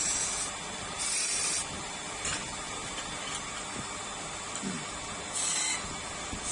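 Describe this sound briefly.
Repeated short, irregular scraping strokes of a hand tool on a workpiece, like filing or sanding, over a steady background hum. The strokes come thickly for the first two-thirds.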